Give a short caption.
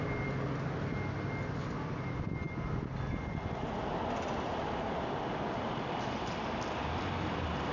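Steady roar of urban traffic noise.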